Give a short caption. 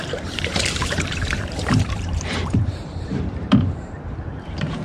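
Water lapping and splashing against a plastic sit-in kayak's hull, with a few short knocks on the hull scattered through.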